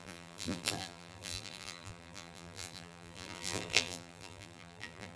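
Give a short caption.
A handful of sharp, uneven knocks and clinks of a hand tool striking wood.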